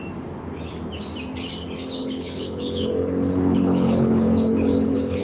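Many caged lovebirds and canaries chirping and tweeting continuously. Under them a low mechanical hum swells louder through the middle and stops near the end.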